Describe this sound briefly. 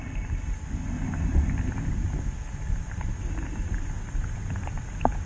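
A diver's voice heard underwater, muffled.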